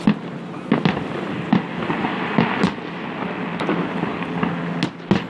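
Aerial firework shells bursting: about nine sharp bangs at irregular intervals, several of them in quick pairs.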